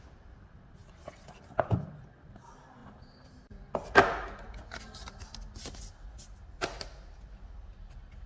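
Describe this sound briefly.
Hands handling an earbuds box and its packaging: scattered clicks, taps and light rustling.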